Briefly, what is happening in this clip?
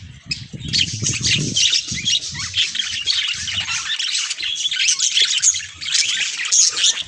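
Budgerigars chattering continuously in many overlapping high calls.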